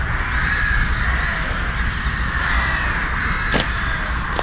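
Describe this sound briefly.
Many birds calling over one another without a break, short overlapping calls, with wind rumbling on the microphone and a few sharp clicks.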